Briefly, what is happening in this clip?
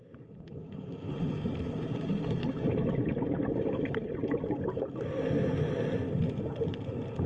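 Underwater ambience: a dense, low rumbling water noise with two brief bursts of bubbling hiss.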